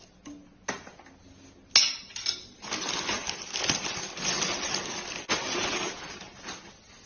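A few sharp knocks and clicks of light sports gear being handled, the loudest about two seconds in, then plastic wrapping crinkling and rustling for several seconds as a packaged badminton racket is picked up.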